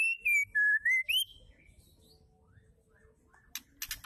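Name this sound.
white-rumped shama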